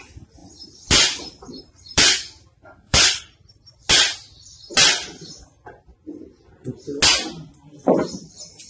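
Hands slapping bare feet: five sharp smacks about a second apart, a sixth after a short pause, then a softer one near the end.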